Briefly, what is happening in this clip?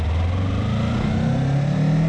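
Suzuki SV650 V-twin motorcycle engine under way with wind rush on the microphone.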